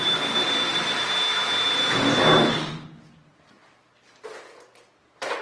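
Cordless drill running for about three seconds, drilling through the aluminium stiffener and wing skin, with a steady high whine that is loudest just before it stops. Two short knocks follow about a second apart as the drill is handled and set down.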